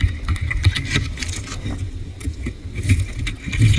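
Underwater clicking, knocking and rattling over a low rumble of water movement, right after a wooden speargun is fired at a grouper. The loud crack of the shot is dying away at the very start.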